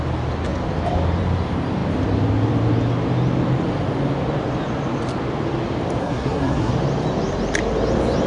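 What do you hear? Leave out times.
Outdoor ambience with a steady low engine hum and a few faint sharp clicks.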